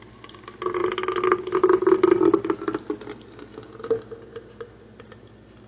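Thick smoothie glugging out of a blender jar into a plastic water bottle, a pulsing gurgle that lasts about two seconds. A single short knock comes about four seconds in.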